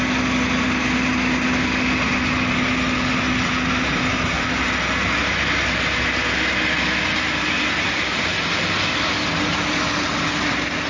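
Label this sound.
engine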